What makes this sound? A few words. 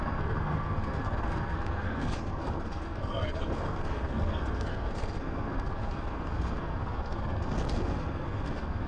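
car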